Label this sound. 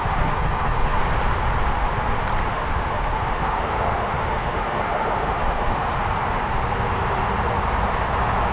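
wind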